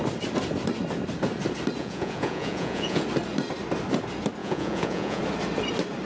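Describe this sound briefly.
Heritage steam train's passenger cars rolling past close by, steel wheels clicking steadily over the rail joints with a dense rumble and rattle.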